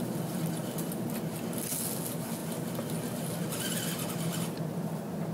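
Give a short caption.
Axial SCX10 RC crawler climbing a slope of dry leaves.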